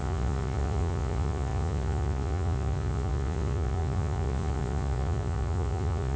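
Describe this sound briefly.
Tecnam P2002 Sierra's Rotax 912 four-cylinder engine and propeller droning steadily in cruise flight, heard inside the cockpit, with a constant low hum under a wash of airflow noise.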